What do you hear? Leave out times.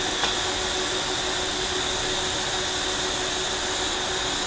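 TIG welding arc on thin-wall stainless steel pipe, a steady hiss and hum.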